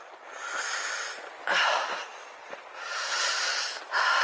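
A walker breathing hard close to the microphone, several breaths in and out with the sharpest about one and three-quarter seconds in and the loudest near the end. He is out of breath from a long hike in the heat.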